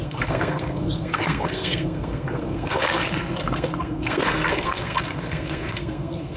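A big hooked carp thrashing and splashing in shallow water at the bank edge, with a few sharper splashes about one, two and a half and four seconds in: the fish is still fighting, not yet tired.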